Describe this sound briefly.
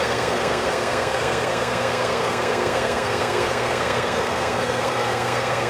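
Small horizontal metal-cutting bandsaw running, its blade cutting slowly through a thick block of 7075 aluminum: a steady motor hum under the noise of the cut.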